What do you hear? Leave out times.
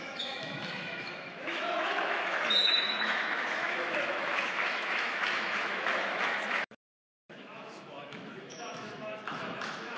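Basketball game in a gym: a ball dribbling on the hardwood court amid the voices of players and spectators.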